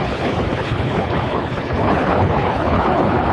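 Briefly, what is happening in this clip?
CBZ motorcycle being ridden at speed: a heavy, steady rumble of wind buffeting the microphone, mixed with engine and road noise.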